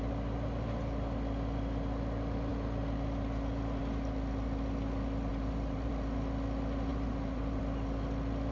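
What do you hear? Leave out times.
A crawler excavator's diesel engine running steadily as it digs soil and loads it into a dump truck, with a constant pitched hum over a low drone.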